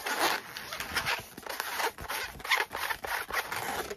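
Inflated white latex modelling balloons squeaking and rubbing against each other as they are twisted and squeezed together by hand, in a run of short, irregular squeaks.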